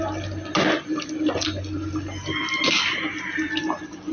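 A pot of caldereta stew simmering in a stainless steel pot, faintly bubbling with a few sharp pops.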